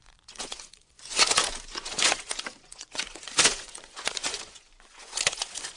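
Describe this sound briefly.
Footsteps on a pile of dry sticks and branches: twigs snapping, cracking and crunching underfoot in irregular bursts.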